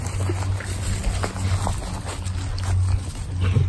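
A puppy moving about on grass, with faint scattered small sounds over a steady low hum.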